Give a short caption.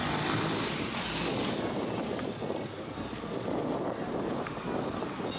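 Busy city street traffic: vehicle engines and tyres over a steady street din.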